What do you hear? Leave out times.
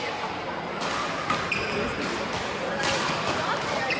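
Badminton rallies: many sharp, irregular racket hits on the shuttlecock and footwork on the court floor, over a steady murmur of voices in a large, echoing sports hall.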